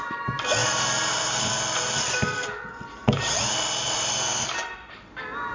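Cordless drill spinning a denim buffing wheel against a piece of wood, buffing wax into it. It runs twice for about two seconds each, the pitch rising briefly as it spins up at the start of each run.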